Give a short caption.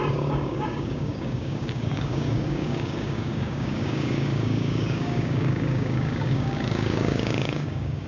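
Street traffic of motorcycles and motorized tricycles, their small engines making a steady drone.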